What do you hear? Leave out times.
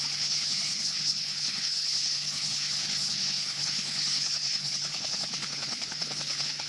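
Bell AH-1 Cobra attack helicopters running.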